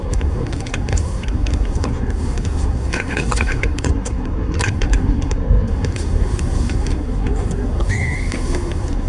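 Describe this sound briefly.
Car driving over a bumpy sand track, heard from inside the cabin: a steady low rumble with frequent light clicks and jangling rattles as loose things in the car shake.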